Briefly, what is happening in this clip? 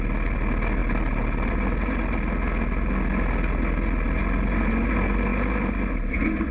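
Small go-kart engine running as the kart drives across a grass field.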